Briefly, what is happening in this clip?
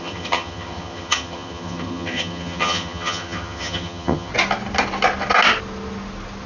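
3D-printed plastic parts of a toy PPSh-41 drum magazine being handled: scattered light clicks and taps of plastic on plastic.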